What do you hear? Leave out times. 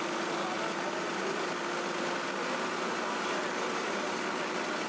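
Diesel tractor engines of a Sonalika DI 750 and an Indo Farm tractor running steadily at a constant pitch, held ready before a pull.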